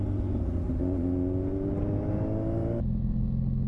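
Kawasaki Z1000's inline-four engine pulling through a gear, its note rising steadily under acceleration, over a steady low rumble. About three seconds in the sound turns suddenly duller and holds a steady note.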